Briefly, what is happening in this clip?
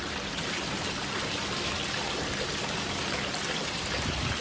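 Light rain falling.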